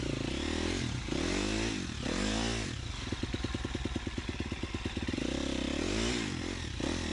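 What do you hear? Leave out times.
KTM 250 SXF four-stroke single-cylinder dirt bike engine running under load while the bike is ridden off-road. Its pitch rises and falls again and again as the throttle is opened and closed.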